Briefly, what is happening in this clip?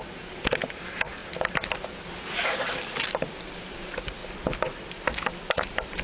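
Meat cleaver chopping raw pork spare ribs on a wooden cutting board: a run of sharp, irregularly spaced chops against the wood.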